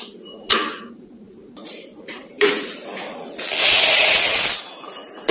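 Raw rice poured from a steel tumbler into a steel bowl: two rushing hisses of grains, each about a second long, one at the start and one past the middle. Sharp clinks of the tumbler against the steel come between and after them.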